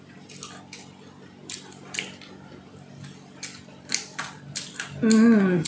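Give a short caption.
Close-up mouth sounds of a person chewing food, with many small wet clicks and smacks.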